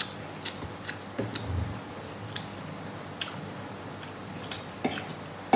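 Close-miked eating of noodles: scattered short, sharp clicks and smacks from chewing. There is a soft low thud about one and a half seconds in, and a stronger clink near the end as the fork works in the metal plate.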